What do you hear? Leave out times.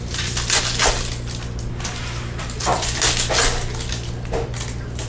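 Baseball-card hobby boxes and foil card packs being torn open and handled: irregular bursts of crinkling, tearing and rustling of cardboard and wrappers.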